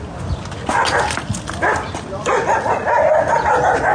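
Dogs barking fiercely in territorial alarm at people approaching their yard. There is a short run of barks about a second in, then a longer stretch of rapid barking from about two and a half seconds on.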